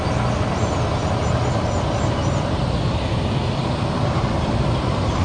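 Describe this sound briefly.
Diesel semi-truck engine idling steadily.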